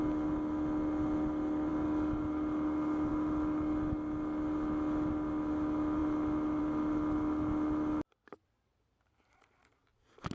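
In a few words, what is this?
outboard motor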